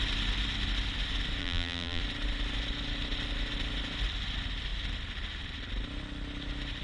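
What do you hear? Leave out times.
Suzuki DR650's single-cylinder engine running under way on a dirt road, its note changing several times with the throttle.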